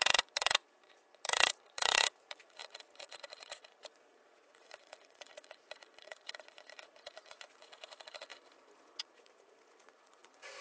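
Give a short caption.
Bench chisel paring walnut.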